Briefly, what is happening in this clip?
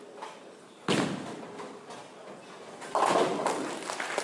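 Tenpin bowling.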